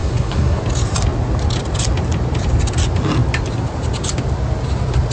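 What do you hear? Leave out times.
Vegetable peeler scraping the skin off a butternut squash in a run of short, irregular strokes, over a steady low rumble.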